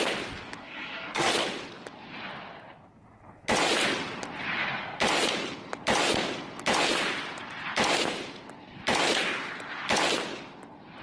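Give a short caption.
5.56 LWRC IC-DI AR-15 rifle with a Muzzle Thumper muzzle device being fired.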